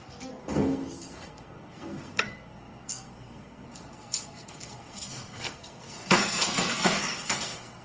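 Scattered light clinks and knocks of objects being handled on a workbench, then a louder rough noise lasting over a second about six seconds in.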